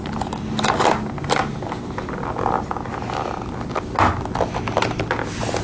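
Light plastic clicks and taps as a refrigerator door mullion divider is pushed down onto the door's tabs, with one sharp click just after four seconds.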